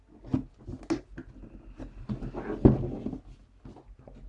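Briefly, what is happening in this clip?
Scattered light knocks, taps and rustles of cardboard packaging and small plastic parts being handled as the box is packed up.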